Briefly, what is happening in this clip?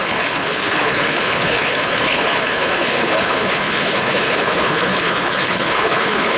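Rivarossi model Southern Pacific cab-forward steam locomotive running along the track: a steady whir of its motor and gears, with scattered faint clicks.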